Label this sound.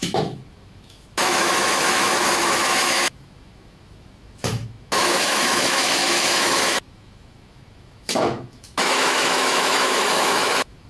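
hair dryer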